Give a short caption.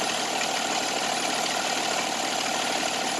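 Diesel truck engine running steadily at a constant speed. Trash in the fuel tank's pickup tube is restricting its fuel supply, so the supply-side vacuum reads far too high and the fuel pressure drops.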